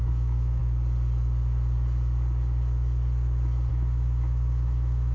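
Steady low electrical hum, like mains hum in the recording, with one brief click near the end.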